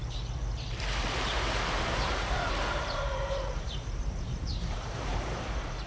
In the morning next to the fishing port, Chicken crowing, Bird cry, Sound of the waves, Traffic sound
Zoom H2n MS+XY